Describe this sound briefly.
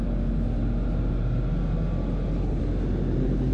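Outboard motor of an 18-foot Tracker bass boat running fast across open water.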